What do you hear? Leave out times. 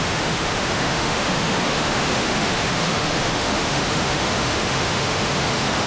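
Mountain creek cascading over boulders in a run of small falls: a steady, even rush of water.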